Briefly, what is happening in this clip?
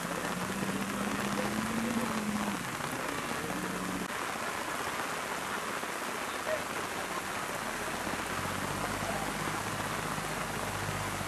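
Steady rain falling on grass and foliage, an even hiss throughout.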